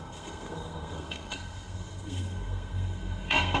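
Metal parts of a car shock absorber being handled with tools: soft metallic clinks, then one sharper metallic clank about three and a half seconds in, as the shock is set up for gas filling.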